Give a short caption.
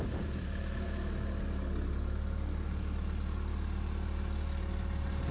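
An engine running steadily at a constant pace.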